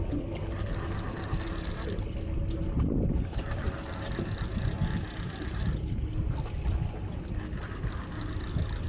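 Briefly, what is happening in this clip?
Boat engine running steadily under wind and water noise.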